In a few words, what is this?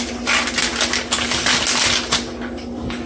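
plastic bag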